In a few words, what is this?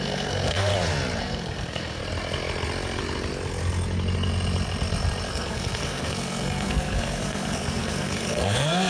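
chainsaw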